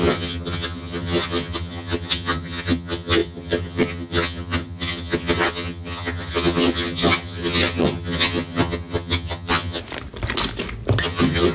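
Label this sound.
slime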